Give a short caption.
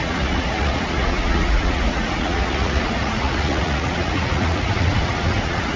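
Stream water rushing over rocks and small cascades, a steady even rush with a low rumble that swells and fades.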